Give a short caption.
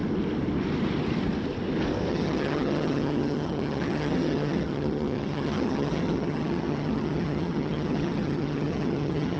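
Heavy storm surf breaking and washing up the beach, with wind buffeting the microphone.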